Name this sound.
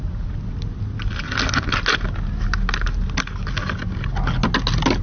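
plastic packet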